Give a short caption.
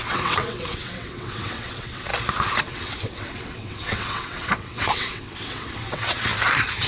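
Paper pages of a bound journal booklet being turned by hand.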